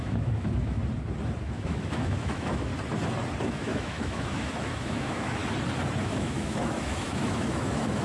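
A torrent of water rushing and splashing down a rock face, with wind buffeting the microphone; it cuts off abruptly near the end.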